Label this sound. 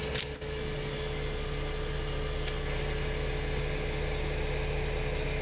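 car engine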